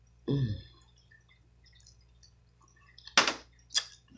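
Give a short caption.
Close-miked eating of a boiled blue crab claw: scattered sharp clicks and cracks of shell being broken and picked apart, with wet mouth sounds.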